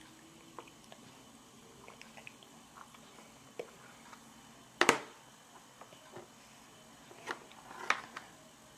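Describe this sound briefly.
A toddler eating: scattered small mouth sounds, smacks and chewing noises, with the clicks of a plastic fork at her mouth.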